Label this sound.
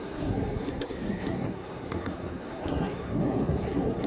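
crowd voices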